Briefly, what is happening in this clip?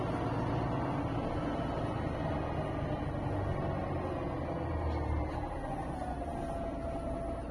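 GolAZ AKA-5225 articulated city bus heard from inside while under way.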